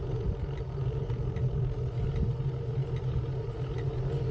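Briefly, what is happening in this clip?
Road bike riding along at a steady pace: wind rushing over the microphone and tyres rolling on asphalt, making an even rumble with a steady low hum.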